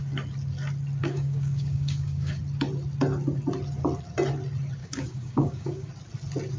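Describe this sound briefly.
A metal spatula clinking and scraping against a wok in quick irregular strokes as a stir-fry is stirred in its thickening sauce, over a steady low hum.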